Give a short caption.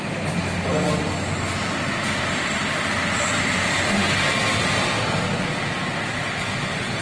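Steady hiss and bubbling of an aquarium air curtain, air streaming up through the water and breaking at the surface.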